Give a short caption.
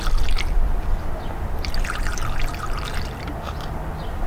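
Red acetone and automatic transmission fluid mix poured from a plastic bottle through a plastic funnel into an engine's spark plug holes, gurgling and trickling, as penetrating fluid to free a seized engine.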